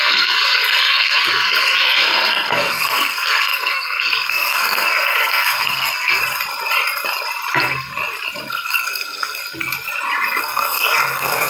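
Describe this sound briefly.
Mutton pieces sizzling in a non-stick wok while a spatula stirs them, scraping and knocking against the pan.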